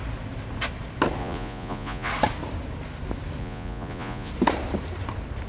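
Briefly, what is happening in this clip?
Tennis rally on a clay court.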